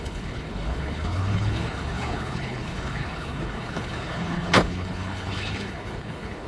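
A car's engine running low and steady, with a single sharp car-door slam about four and a half seconds in.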